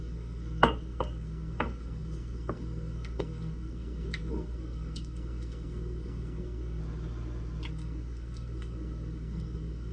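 Skillet and spatula clinking against the rim of a small glass jar as hot sauce is scraped into it: a few sharp clinks between about a half and three and a half seconds in, the first the loudest with a short ring, then only faint ticks, over a steady low hum.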